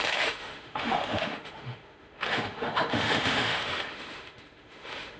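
Plastic packaging wrap crinkling and rustling as it is handled, in several bursts.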